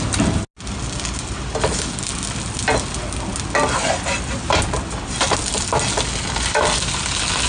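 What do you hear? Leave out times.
Egg frying in a nonstick pan, a steady sizzle, with a wooden spatula scraping and tapping against the pan now and then.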